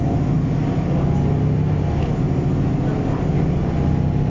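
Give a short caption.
Inside a MAN NL313F CNG city bus.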